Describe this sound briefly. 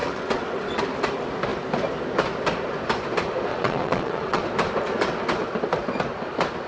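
Steam train running with a dense, rapid clatter of clicks over a steady rumble.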